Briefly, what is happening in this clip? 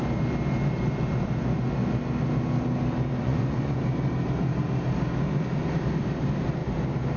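Car engine and road noise heard from inside the cabin while driving.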